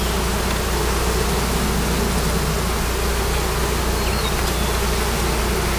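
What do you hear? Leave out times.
Honeybees buzzing steadily around an open hive box while frames covered with bees are lifted out. A few light clicks can be heard over the hum.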